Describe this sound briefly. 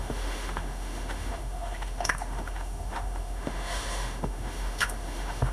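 A person chewing a mouthful of baked potato and asparagus close to the microphone, with scattered small clicks and wet mouth sounds.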